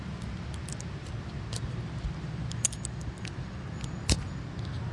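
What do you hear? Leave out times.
Plastic wrapping on a toy capsule crinkling, with scattered small clicks and ticks as fingernails pick at its sealed edge, over a steady low rumble.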